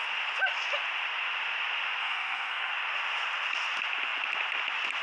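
Handheld butane torch hissing steadily, with a run of sharp clicks and crackles starting about four seconds in.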